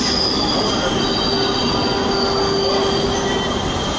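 Suburban electric multiple-unit train rolling along, its wheels squealing on the rails in steady high tones over the running noise of the coaches.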